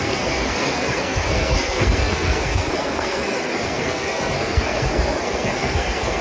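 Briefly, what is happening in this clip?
Steady rushing noise with wind buffeting the microphone in uneven low gusts, starting suddenly a moment in, with a few soft knocks.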